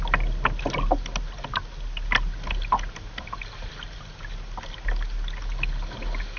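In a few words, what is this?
kayak paddle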